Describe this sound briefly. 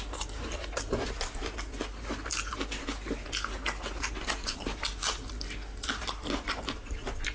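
Close-miked chewing and mouth smacking of a man eating rice and chicken with his hand, a steady run of short clicks and crunches.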